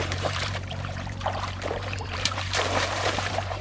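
Water splashing and sloshing as bamboo polo fish traps are plunged again and again into shallow water, in irregular quick splashes over a steady low hum.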